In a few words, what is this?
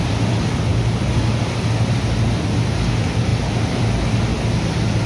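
pump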